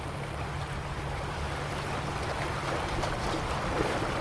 Xikou, Tamsui Dist., 新北市 - On the coast
On the coast, Sound of the waves
Zoom H2n MS+XY
New Taipei City, Tamsui District, November 2016